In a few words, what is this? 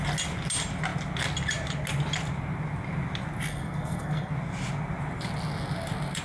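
hose fitting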